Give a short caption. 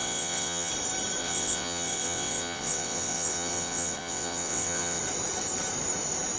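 Borneo rainforest cicadas droning in a steady, dense chorus.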